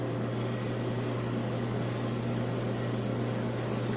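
Steady machinery hum: a constant low drone over an even hiss, with nothing starting or stopping.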